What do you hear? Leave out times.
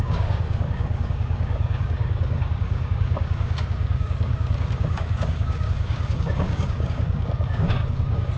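Motor vehicle engine running steadily with a low pulsing rumble, with scattered knocks and rattles over it.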